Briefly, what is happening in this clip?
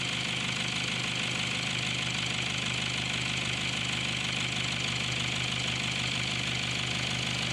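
Toyota Hilux 3.0-litre four-cylinder common-rail turbo diesel (1KD-FTV) idling steadily with its diesel clatter, heard over the open engine bay.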